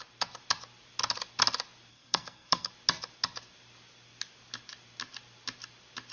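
Black linear mechanical keyboard switches pressed and released one key at a time, close-miked: a string of soft, irregular keycap clacks, closer together in the first half and sparser later. This is the switch noise listeners use to judge how scratchy or smooth a switch is.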